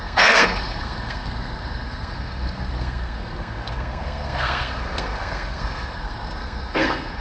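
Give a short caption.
Audi Q7 SUV running at low speed as it crawls over a tilting ramp, a steady low rumble. Three short sharp noises cut through it.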